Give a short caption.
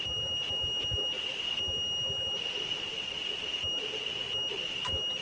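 A faint, steady high-pitched tone held at one pitch over near-silent background hiss.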